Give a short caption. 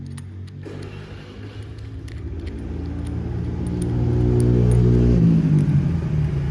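A motor vehicle passing by.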